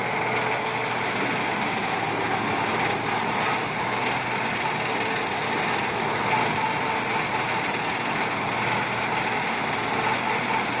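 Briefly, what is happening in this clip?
Tractor-mounted maize harvester at work: the tractor's diesel engine running steadily under load, mixed with the machinery of the harvester cutting the maize stalks, stripping off the cobs and crushing the rest.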